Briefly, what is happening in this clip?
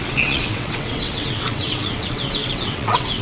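Backyard chickens clucking while they feed, over a constant chatter of quick, high chirps.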